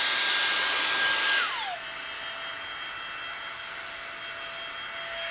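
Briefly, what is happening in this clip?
Dyson Airstrait hair straightener running in dry mode: a steady rush of air with a high motor whine.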